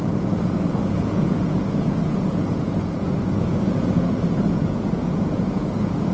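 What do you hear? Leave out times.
Diesel engine of a wheeled excavator running with a steady low rumble.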